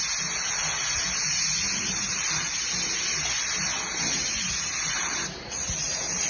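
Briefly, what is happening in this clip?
Airbrush spraying paint with a steady high hiss, laying in shading along a taped sunburst pattern.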